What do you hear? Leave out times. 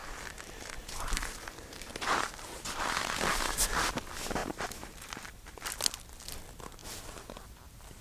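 Boots crunching and scuffing on snow-covered ice.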